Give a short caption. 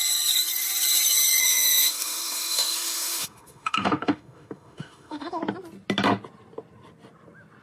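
Band saw cutting a thick wooden board.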